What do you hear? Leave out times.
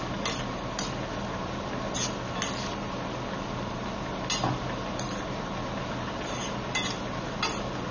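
Metal spoon clinking and scraping against a stainless steel frying pan while stirring a vegetable stir-fry, in light, irregular taps.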